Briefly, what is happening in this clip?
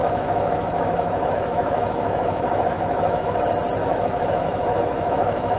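Front-loading washing machine on its spin cycle, running at a steady speed with a continuous whirring hum and a faint high whine.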